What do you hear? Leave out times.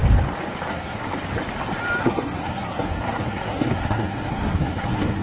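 Steady outdoor rush of running water.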